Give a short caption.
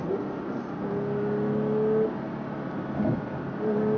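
Porsche 911 GT3's naturally aspirated 4.0-litre flat-six, heard from inside the cabin, pulling under throttle with its pitch slowly rising.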